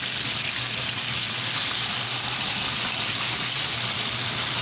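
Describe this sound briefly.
Breaded chicken drumsticks deep-frying in hot oil in a cast-iron skillet: a steady crackling sizzle.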